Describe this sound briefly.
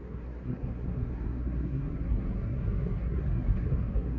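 Car driving at highway speed, a steady low rumble of engine and tyres on the road heard from inside the cabin.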